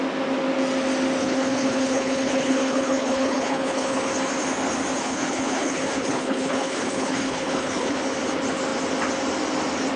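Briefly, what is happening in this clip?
Daewoo Puma 240 CNC lathe running with a steady hum while its Z axis is jogged.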